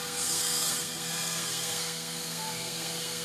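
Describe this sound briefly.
Deckel Maho DMU 50 five-axis machining centre running with coolant pouring from the spindle head, heard through the closed enclosure: a steady hum and whine of several tones over a constant hiss.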